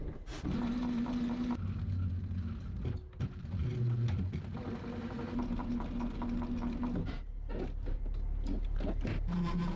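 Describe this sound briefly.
TechSew cylinder-arm industrial sewing machine stitching through leather strap layers, its motor hum starting and stopping several times as the strap is fed and repositioned by hand.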